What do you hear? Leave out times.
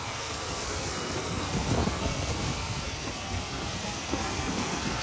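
Wind buffeting the microphone over a steady rushing noise, unbroken throughout.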